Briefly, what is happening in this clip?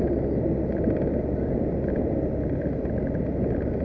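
A 40 hp outboard motor running steadily at cruising speed, the small boat under way with water rushing along the hull: a continuous, even rumble.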